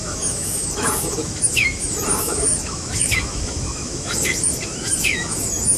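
Repeated high-pitched squeaky calls, each sweeping up and then down in pitch, over a steady high insect-like drone.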